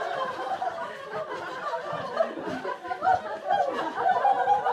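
A group of people laughing together, many voices overlapping, in a "zoo laughter" group laughter exercise.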